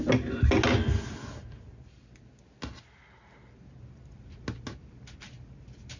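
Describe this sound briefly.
Hands handling yarn and a chunky crocheted scarf on a tabletop.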